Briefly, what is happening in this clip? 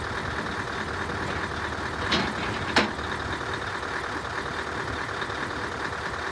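Scania 143 500's 14-litre V8 diesel idling steadily.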